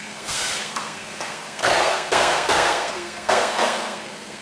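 Compressed-air blow gun fired in four short bursts of loud hissing against a freshly welded steel door frame.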